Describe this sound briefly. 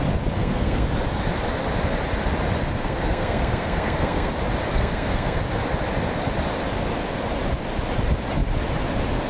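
Lidder River rushing over a shallow, stony bed in white-water rapids: a steady, unbroken rush of water.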